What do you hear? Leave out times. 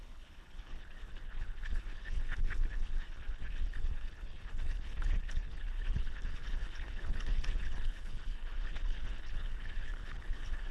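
Mountain bike riding a bumpy dirt trail, heard from a camera mounted on the bike: knobby tyres rolling over dirt with a steady low rumble, and a few sharp knocks and rattles as the bike hits bumps.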